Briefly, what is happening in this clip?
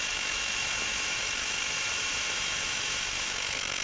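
Electric RC helicopter in flight, heard from its onboard camera: a steady high-pitched motor and rotor whine.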